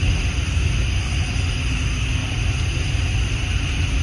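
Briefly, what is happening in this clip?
Steady outdoor ambience of a high, even insect chorus that holds without a break over a low rumble.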